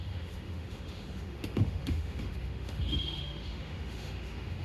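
Taekwondo sparring: a sharp smack of a kick or foot strike a little under two seconds in, and a softer thud about a second later, over a steady low rumble. Faint bird chirps in the background.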